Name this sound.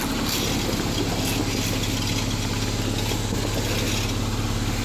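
pickup truck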